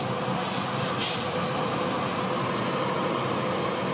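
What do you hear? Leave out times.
Steady rushing noise of a gas hob with pots of water at a rolling boil.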